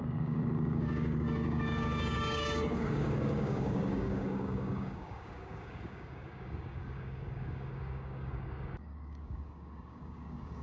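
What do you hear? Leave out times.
Trucks driving past with their diesel engines running, each sounding its air horn.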